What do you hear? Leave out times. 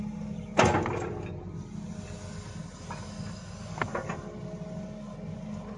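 JCB 3DX backhoe loader's diesel engine running steadily while its bucket digs into clay soil.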